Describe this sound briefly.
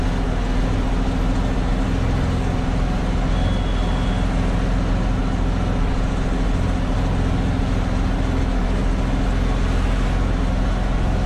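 Heavy truck's diesel engine running under load as it climbs, heard from inside the cab.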